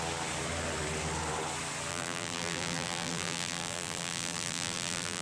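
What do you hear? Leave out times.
Gasoline-engine pressure washer running under load, its high-pressure water jet spraying with a steady loud hiss over the engine's drone.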